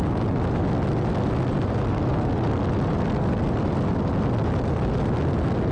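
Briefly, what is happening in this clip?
Airbus H125 (Esquilo B3e) helicopter running.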